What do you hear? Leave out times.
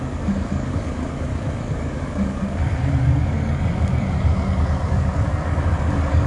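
Steady low engine drone, with a rushing hiss over it that shifts abruptly several times.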